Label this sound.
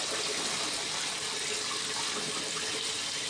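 running water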